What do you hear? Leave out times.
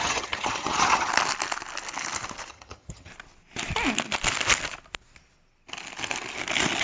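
Christmas wrapping paper crinkling and tearing as a present is unwrapped by hand.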